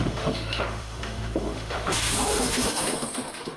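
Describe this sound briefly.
Close scuffling.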